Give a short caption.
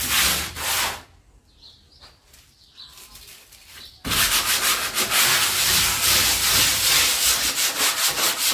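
Sandpaper rubbed by hand over rough wooden plank walls, a coarse sanding to take off splinters and rough spots.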